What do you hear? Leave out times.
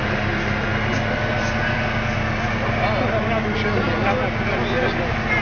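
Engine of a Volvo BV 202 tracked over-snow carrier running under load as it wades through deep mud and water.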